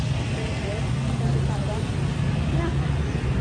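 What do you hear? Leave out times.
Roadside market bustle: people talking and bargaining at a street stall over a steady rumble of passing road traffic and motorbikes.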